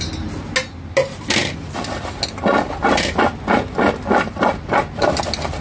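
Paneer cubes and cut vegetables landing in and knocking around a steel plate. There are a few separate clinks as the paneer goes in, then from about halfway a run of quick, regular knocks, about three a second, as the plate is shaken to mix them with the spices.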